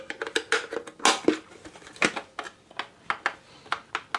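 Irregular plastic clicks and taps from a hobby RC transmitter being handled and turned over, with the loudest click about a second in.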